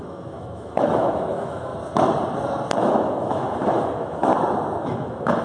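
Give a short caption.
Padel rally: the ball is struck with padel rackets and bounces off the court floor and walls.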